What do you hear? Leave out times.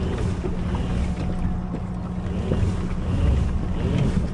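Kayak under way on open ocean water: wind buffets the microphone over water sounds and a steady low hum.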